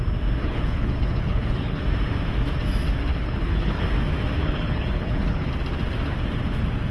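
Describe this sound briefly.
Steady low rumble with rough wind noise aboard a Great Lakes freighter running through heavy seas.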